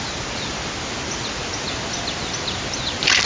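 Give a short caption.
A hooked fish splashing at the water's surface on a fishing line.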